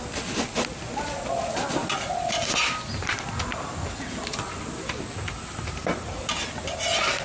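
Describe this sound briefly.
Irregular sharp clicks and knocks, about ten of them.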